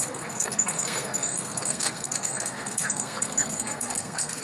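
A Shiba Inu and a miniature schnauzer play-fighting: brief whines and yips over scuffling, with scattered short clicks.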